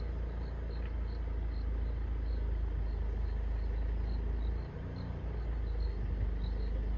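A vehicle engine idling with a steady low rumble that dips briefly about five seconds in, while insects chirp in a faint, regular pulse about two or three times a second.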